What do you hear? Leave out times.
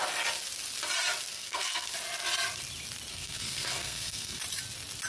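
Noodles and vegetables sizzling on a Blackstone steel flat-top griddle while being stir-fried, with metal spatulas and tongs clacking and scraping on the cooking surface.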